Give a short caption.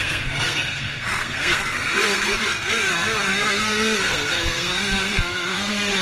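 Supermini motocross bike engine revving up and falling off again and again as the rider accelerates and shifts through the gears at race pace, heard from the rider's helmet.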